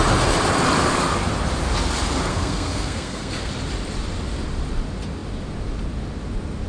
Hartley Avenue, Highfield, Southampton, UK - 031 Behind the Hartley Library
31 January 2017, 22:15